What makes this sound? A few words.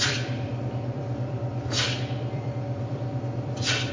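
uniform snap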